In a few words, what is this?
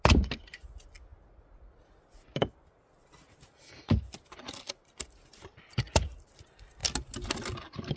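knocks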